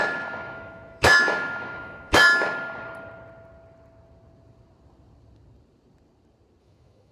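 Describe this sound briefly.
9mm Glock 19 pistol shots, each followed closely by the ring of an AR500 steel silhouette target being hit. There are fourteen shots in strings.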